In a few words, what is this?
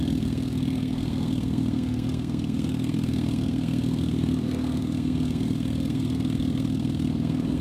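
sports car engine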